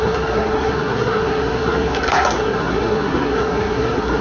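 Steady background hum at one constant pitch over a noise floor, with one short click about two seconds in.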